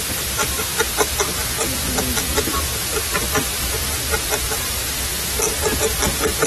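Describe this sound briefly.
Barbed felting needle stabbing wool into a foam felting mat.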